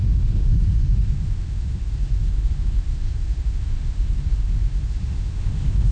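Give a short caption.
Heavy rain falling.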